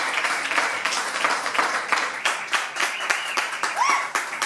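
Audience applauding and cheering, with a couple of short high cheers. The clapping thins to scattered claps near the end.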